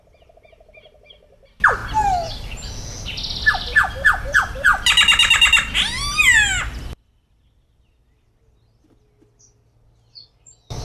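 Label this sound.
cacique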